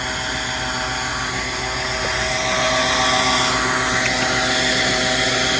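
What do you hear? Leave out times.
Electric blower motor running with a steady whine.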